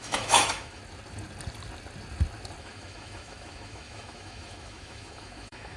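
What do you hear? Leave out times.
Pieces of peeled yam dropped into a pot of water.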